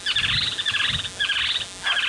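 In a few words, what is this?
animal call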